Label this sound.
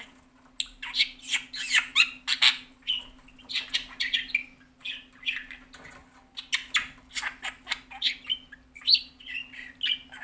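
budgerigar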